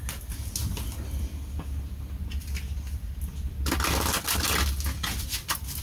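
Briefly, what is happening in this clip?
A deck of cards being handled and shuffled by hand.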